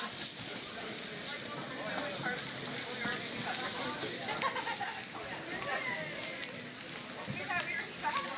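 Hanging strands of beads rustling and clicking against each other as a small child pushes through and swings them, over a background of voices chattering.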